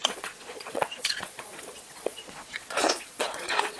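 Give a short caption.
Close-miked eating.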